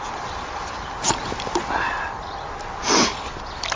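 A man sniffs once, a short breathy sniff near the end, after a single sharp click about a second in, over faint steady background hiss.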